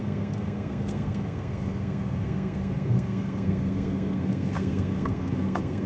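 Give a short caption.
Car interior noise while driving through a flooded street in rain: a steady engine hum over the rush of tyres and water.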